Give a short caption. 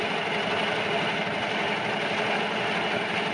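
Large circular log saw running steadily, driven by a flat belt from a steam traction engine.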